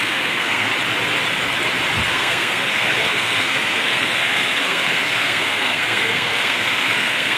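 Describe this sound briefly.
Rain falling steadily: an even hiss that neither builds nor fades.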